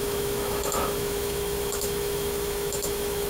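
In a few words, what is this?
computer mouse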